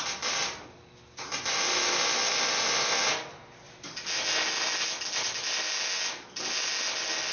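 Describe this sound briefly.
Wire-feed welder arc hissing steadily as it welds strips onto a steel water heater tank. It goes in several runs.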